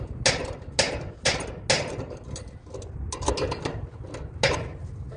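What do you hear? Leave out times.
Sharp metallic knocks and clanks of locking pliers clamped on a clothes dryer's motor shaft being handled against the motor and the machine's sheet-metal base: half a dozen irregularly spaced knocks.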